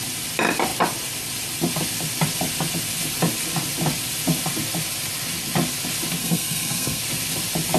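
Shredded cabbage and julienned vegetables sizzling as they are stir-fried in a frying pan. A spatula knocks and scrapes against the pan again and again, with a couple of louder clatters about half a second in.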